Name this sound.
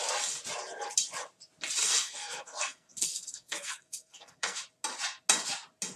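frying pan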